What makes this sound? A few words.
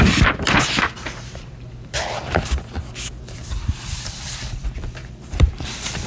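paper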